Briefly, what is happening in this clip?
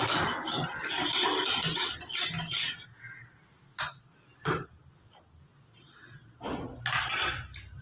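Wire whisk beating a thick flour batter in a stainless steel bowl, the wires scraping and clinking against the metal in irregular bursts.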